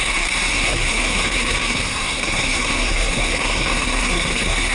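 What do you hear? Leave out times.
Racing kart's engine running hard under way, heard from the kart itself over a steady hiss of wind and spray off the wet track.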